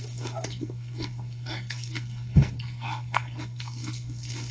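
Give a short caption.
Close-up chewing and crunching of grilled meat eaten by hand, with many small wet clicks.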